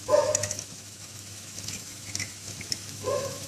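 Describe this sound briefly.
Egg frying in butter in a Tefal non-stick pan over a low gas flame.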